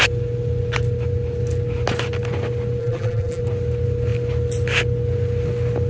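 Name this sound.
dog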